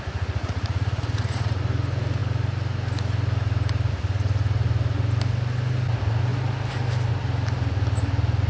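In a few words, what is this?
rumble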